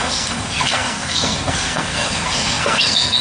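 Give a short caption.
Young chickens peeping in short, high calls, repeated many times with bunches of quick calls, over a few scattered clicks.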